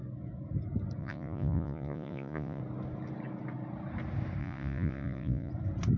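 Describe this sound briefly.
A small boat engine running steadily at low revs.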